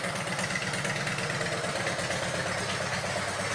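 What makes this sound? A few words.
motorcycle engine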